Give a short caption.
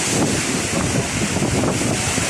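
Monsoon squall: strong gusting wind buffeting the microphone over the steady hiss of heavy rain.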